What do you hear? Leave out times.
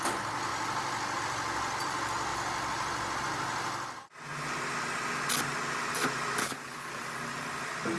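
Steady mechanical hum of a running machine.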